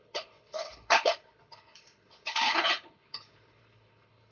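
Aluminium cooking pot and its plate lid clinking and clattering as the lid is handled, with a run of sharp metal clinks, the loudest about a second in, and a longer clatter of about half a second near the middle.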